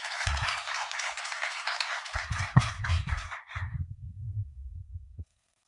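Audience applauding, the clapping thinning out and dying away about three and a half seconds in; the sound then cuts off to silence.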